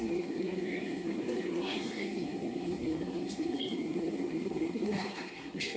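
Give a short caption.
Tennis broadcast playing from a television speaker in a small room: a steady background hum.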